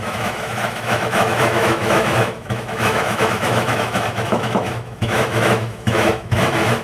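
Wheaties and Rice Chex cereal in a bag crunching as it is crushed under a wooden rolling pin. The pin is rolled in four long strokes with short breaks between them.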